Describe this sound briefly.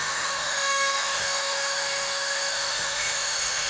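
Hand-held trim router with a straight bit running and cutting into hardwood: an even cutting hiss with a steady motor whine.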